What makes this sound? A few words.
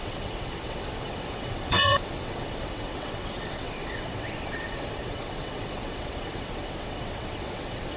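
fight impacts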